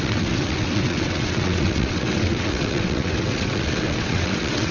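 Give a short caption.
Heavy rain beating on a car's roof and windscreen, heard from inside the cabin over steady engine and road noise while driving.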